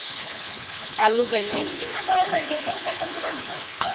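Cubed potatoes and aubergine frying in a kadhai on a gas stove, with a steady sizzle. A woman's voice speaks over it from about a second in.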